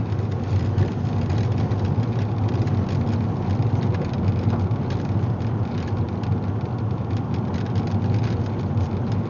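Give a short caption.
Car driving at steady speed, heard from inside the cabin.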